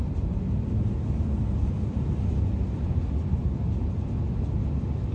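Car interior road noise while driving: a steady low rumble of the engine and tyres on the road, heard from inside the cabin.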